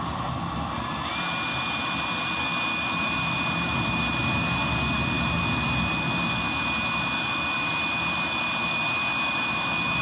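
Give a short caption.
Small butane-fuelled jet engine running with a blue flame.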